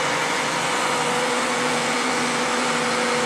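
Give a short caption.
Aerial-ladder fire truck running.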